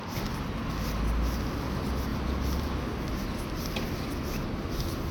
Soundscapes > Urban
car sound 5
Car, passing, studded, tires